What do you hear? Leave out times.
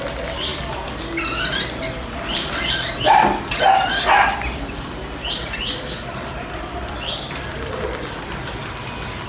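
Mice squeaking and scuffling in and around a metal box trap.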